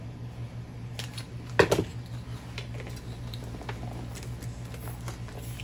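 Scissors set down on a workbench, a brief clatter a little over one and a half seconds in, followed by scattered light clicks of small tools and tubing being handled, over a steady low hum.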